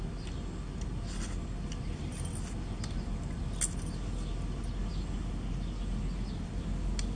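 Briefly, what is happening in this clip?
Steady low outdoor rumble with scattered small rustles and clicks.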